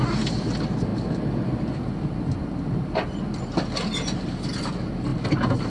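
Vehicle crawling along a rough, overgrown dirt track, heard from inside the cab: a steady rumble of engine and tyres with the body rattling, and a few sharp knocks and scrapes in the second half as branches strike and drag along the sides.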